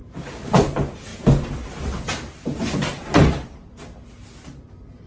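Cardboard box flaps being shoved open and the box rustling and scraping as a person pushes up out of it. There are four or so loud bursts, the last a half, about three seconds in, the loudest.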